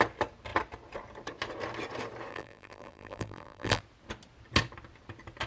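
Hard 3D-printed plastic parts clicking and rattling as they are handled and fitted together: a string of sharp, irregular clicks, with louder ones about three and a half and four and a half seconds in.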